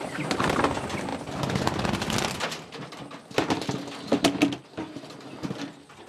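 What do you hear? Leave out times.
Young male coturnix quail being handled into a wire cage: scattered clicks and knocks of the cage and carrier, wingbeats, and soft quail calls.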